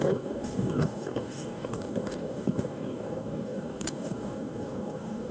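Soft rustling and scratching of a kitten squirming on a mesh pet bed and pawing at a fleece blanket, loudest at the very start and about a second in, with a few light clicks later, over a faint steady hum.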